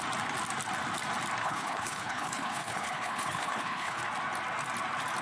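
Steady ice-rink arena ambience during a stoppage in play: an even hiss with faint rattling clicks and no clear single event.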